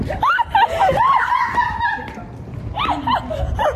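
Young women laughing with high, excited voices, in two bouts with a short lull in the middle.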